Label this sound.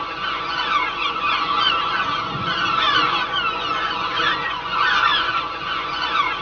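gull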